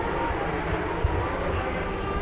bob smith spring cup ... 600cc group A and B qualifying ... dpa 4060s to MixPre3 ...
Scarborough, UK, 22 May 2021